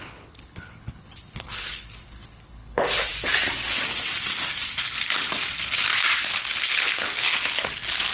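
Clear plastic bubble-wrap packaging crinkling and crackling as it is handled and unwrapped by hand. A few small clicks come first, then dense irregular crinkling starts about two and a half seconds in.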